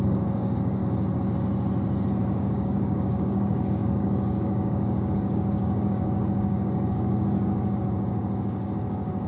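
Inside a British Rail Class 158 diesel multiple unit running at speed: the steady drone of its underfloor diesel engine with the running noise of the train, easing slightly near the end.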